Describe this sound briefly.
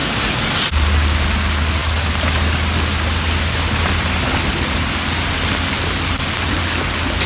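Heavy rain pouring down onto the sea and a paved seafront in a violent storm: a steady, even hiss of downpour.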